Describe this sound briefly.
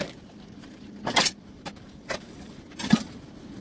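Dishes being washed under a running tap in a stainless steel sink: the steady sound of running and splashing water.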